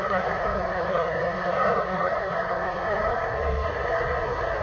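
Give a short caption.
Drone's electric motors and propellers, heard from the camera on board.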